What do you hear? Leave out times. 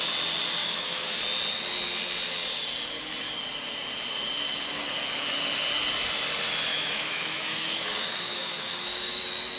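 Dyson upright vacuum cleaner running while it is pushed over carpet.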